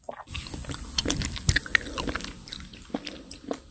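Close-miked biting and chewing of an Okdongja ice cream bar, a vanilla bar in a white milk coating over a dark chocolate shell: a dense run of wet crackles and crunches with mouth sounds. It starts about half a second in and is loudest in the middle.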